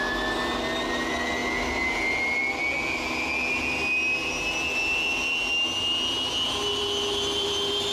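Lycoming T53 turboshaft engine starting and spooling up: a loud turbine whine rising steadily in pitch. A second, lower steady tone joins about seven seconds in.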